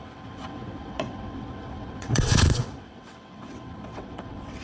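MIG welder laying a single short tack weld on an 18-gauge steel patch panel: a brief crackling burst of arc lasting under half a second, about halfway through. A few faint clicks come before it.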